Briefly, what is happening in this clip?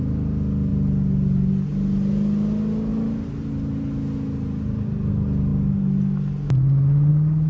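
Dodge Challenger R/T's HEMI V8 heard from inside the cabin while driving, its engine note rising and falling again and again with the throttle.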